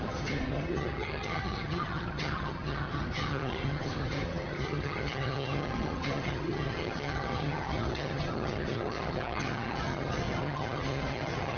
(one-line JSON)
{"title": "湯圍溝溫泉公園, Jiaosi Township - Hot Springs Park", "date": "2014-07-21 19:12:00", "description": "Walking through the park in Hot Springs\nSony PCM D50+ Soundman OKM II", "latitude": "24.83", "longitude": "121.77", "altitude": "15", "timezone": "Asia/Taipei"}